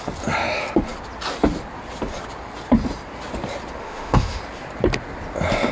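Footsteps climbing wooden stairs and stepping out onto a bitumen-felted roof: about six separate thuds, unevenly spaced, with faint rustling between them.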